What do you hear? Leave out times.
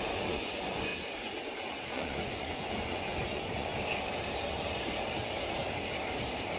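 Freight train of loaded double-deck car-carrier wagons rolling past close by: a steady rumble and clatter of steel wheels on the rails.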